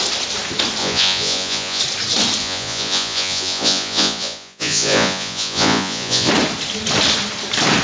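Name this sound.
footsteps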